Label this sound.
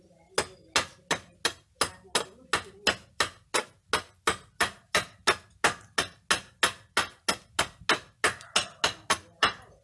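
saw, angle grinder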